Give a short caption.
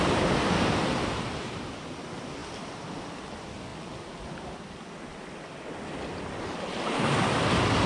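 Sea surf breaking and washing up a beach, in two swells.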